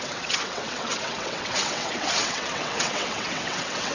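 A small creek running and splashing over rocks, with several crunching footsteps in dry leaf litter.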